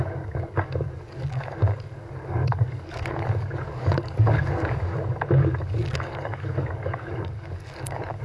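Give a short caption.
Choppy sea water splashing and slapping irregularly against a paddled kayak's hull, over a steady low rumble.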